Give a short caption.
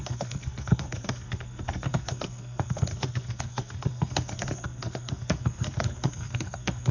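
Typing on a computer keyboard.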